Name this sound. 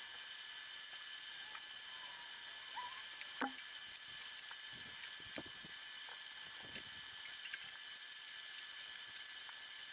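hiss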